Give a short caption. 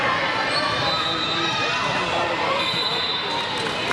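Sports-hall ambience during a volleyball rally: voices of players and spectators carry on throughout, with the volleyball being struck and a few sharp knocks ringing in the big room. Several short, high, whistle-like tones sound through it.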